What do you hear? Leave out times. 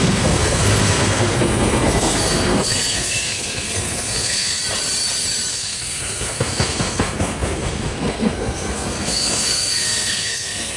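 Loaded coke hopper cars of a freight train rolling past close by: a steady rumble and clatter of steel wheels on the rails, with thin high-pitched wheel squeals coming and going.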